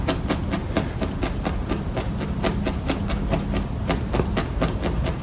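Felting needle stabbing repeatedly through wool roving into a styrofoam block, a faint, fast run of soft ticks at about four or five a second.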